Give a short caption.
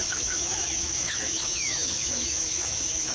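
Rainforest ambience: a steady high-pitched insect drone, with scattered short rising chirps and some low animal calls.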